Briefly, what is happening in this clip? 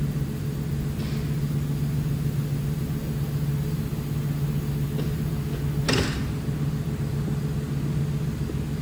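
An engine idling steadily at a constant low pitch.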